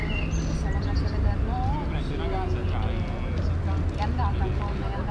Ascolto il tuo cuore, città. I listen to your heart, city. Chapter X - Valentino Park at sunset soundwalk and soundscape 14 months later in the time of COVID19: soundwalk & soundscape
"Valentino Park at sunset soundwalk and soundscape 14 months later in the time of COVID19": soundwalk & soundscape
Chapter CLXXI of Ascolto il tuo cuore, città. I listen to your heart, city
Friday, May 7th, 2021. San Salvario district Turin, to Valentino park and back, one year and fifty-eight days after emergency disposition due to the epidemic of COVID19.
Start at 8:16 p.m. end at 9:08 p.m. duration of recording 51’38”
Walking to a bench on the riverside where I stayed for about 10’, from 6:35 to 6:45 waiting for sunset at 8:41.
The entire path is associated with a synchronized GPS track recorded in the (kmz, kml, gpx) files downloadable here: